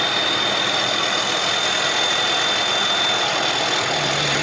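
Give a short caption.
Engine of a homemade tracked rice harvester running.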